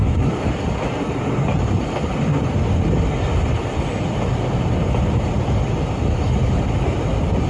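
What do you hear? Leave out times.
Diesel-hauled heritage train running along the track, with the steady noise of wheels on rails.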